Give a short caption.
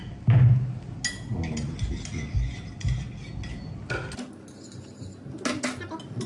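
Eating sounds: chopsticks clicking and tapping against a dish at irregular intervals.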